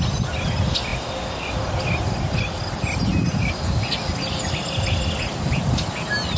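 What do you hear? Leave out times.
Outdoor field ambience.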